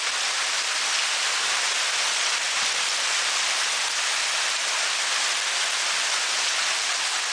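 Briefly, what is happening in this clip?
Hailstorm: hail pelting down steadily, a dense, even hiss of hailstones striking roofs and ground.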